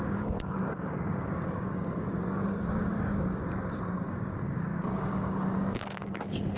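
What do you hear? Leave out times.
Motor scooter engine running steadily as it rides along a road.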